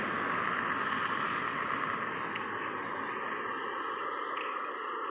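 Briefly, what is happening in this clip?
Roadside traffic.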